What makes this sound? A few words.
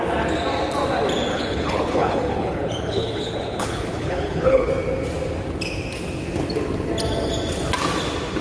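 badminton racket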